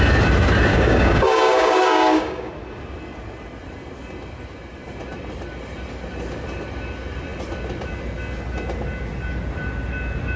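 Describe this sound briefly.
Railroad crossing bells ringing steadily.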